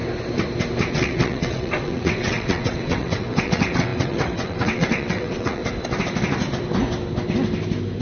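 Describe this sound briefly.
Wide belt sander running steadily: a constant mechanical hum with a high whine and a fast, even clatter.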